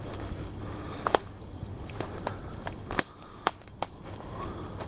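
Footsteps through dry leaf litter and fallen sticks, with irregular sharp snaps and crackles of twigs breaking underfoot.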